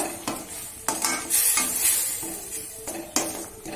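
A perforated stainless steel ladle stirs and scrapes a tomato-onion masala in a steel kadai, clinking on the metal several times a second, over a steady sizzle. The masala is frying with its spice powders so that the raw smell cooks off.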